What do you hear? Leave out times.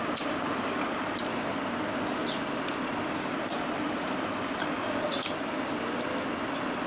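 A person eating with their fingers: wet chewing and lip-smacking clicks, scattered irregularly over a steady background hiss.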